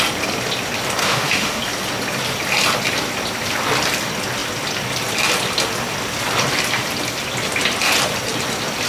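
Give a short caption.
Rubber-soled sneakers shuffling and scuffing on a tile floor as the wearer shifts and turns his feet.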